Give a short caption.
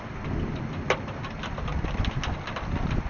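Thunder rumbling on, a low uneven roll that swells and ebbs, with scattered sharp ticks of raindrops throughout.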